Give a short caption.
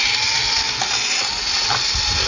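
Battery-operated bump-and-go toy car's small electric motor and plastic gearbox whirring steadily as it drives.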